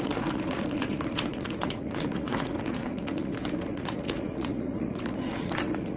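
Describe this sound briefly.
Thin foil balloon crinkling and crackling as it is handled and squeezed in the hands.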